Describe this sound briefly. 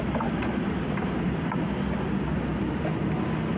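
Scattered small metal clicks and taps as a new car battery's terminal and hold-down clamp are handled and fitted into place, over a steady low background hum.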